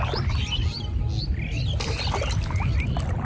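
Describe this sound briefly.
Birds chirping, with many short calls scattered throughout, over a steady low rumble.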